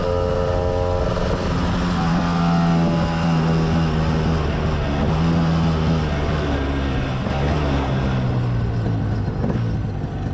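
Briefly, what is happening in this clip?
KTM 250 SX two-stroke single-cylinder engine in a Vespa PX 200 scooter, running hard at road speed with its pitch stepping up and down through the gears.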